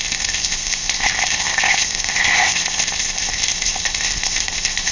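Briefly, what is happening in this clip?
Underwater ambience recorded by an action camera in its waterproof case: a steady high hiss with many scattered sharp clicks and a softer, wavering watery murmur beneath.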